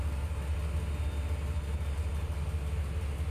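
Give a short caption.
Small wooden motorboat's engine running steadily with a low, even drone.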